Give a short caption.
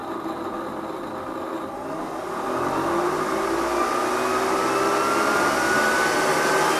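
Electric starter motor driven by a PWM speed controller, run up smoothly.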